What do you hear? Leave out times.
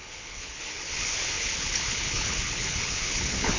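Gusting wind: a rushing hiss with a low rumble buffeting the microphone.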